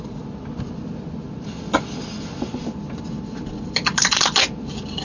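Paper pull-tab lottery tickets handled and their tabs torn open: a quick run of crisp paper rips and crackles about three and a half seconds in, and more near the end, after a single small click about one and a half seconds in.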